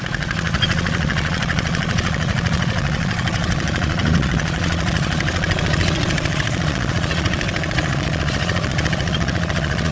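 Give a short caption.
Tractor engine running under load while pulling a disc plough through soil, with an even pulsing beat.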